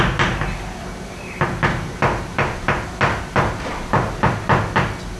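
Chalk tapping on a blackboard while characters are written: a run of short sharp taps, several a second, with a pause of about a second near the start.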